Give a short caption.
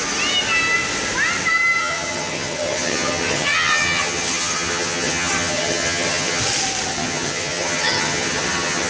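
Steady rush of water-play fountains spraying and splashing.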